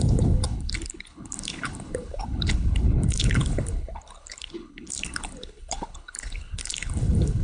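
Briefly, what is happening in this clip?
Close-up ASMR mouth sounds right at the microphone: a steady run of wet clicks and pops from lips and tongue.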